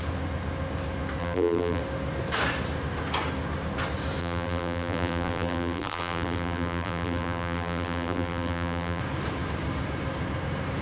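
Amtrak passenger cars rolling past at close range: a steady rumble of wheels on rail, broken by a few sharp clacks as wheels cross rail joints, the loudest about six seconds in.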